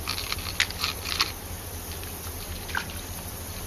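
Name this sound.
fish hook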